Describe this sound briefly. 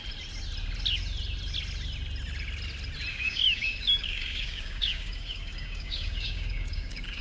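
Many birds chirping and calling, with repeated short arching chirps and quick trills, over a low steady rumble.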